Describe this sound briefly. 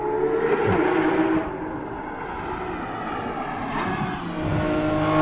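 Porsche 911 GT3 RS's naturally aspirated flat-six engine revving hard, its pitch climbing and dropping again and again through gear changes.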